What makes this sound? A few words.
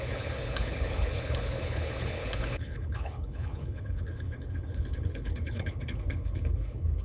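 cotton swab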